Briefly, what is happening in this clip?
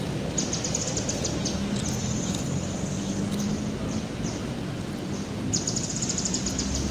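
Outdoor ambience.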